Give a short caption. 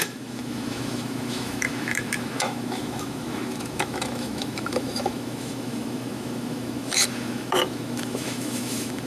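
Scattered clicks and light metal taps of hands handling a vintage Singer 128K sewing machine, including its metal bed slide plate being slid open.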